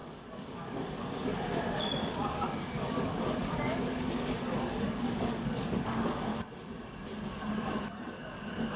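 An LNER train of Mark IV passenger coaches running past close to a station platform: a loud, steady rumble of wheels on the rails, with a brief dip in the noise about two-thirds of the way through.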